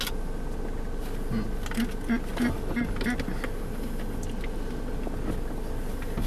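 Close mouth sounds of people eating soft cookies: chewing and finger-licking with a couple of sharp smacks near the start. About two seconds in comes a quick run of about six short hummed voice sounds.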